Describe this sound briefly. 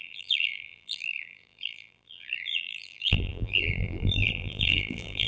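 Small birds chirping rapidly and continuously in short repeated notes.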